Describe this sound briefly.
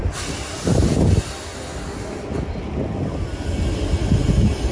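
Sydney Trains Tangara electric double-deck train pulling out past the platform.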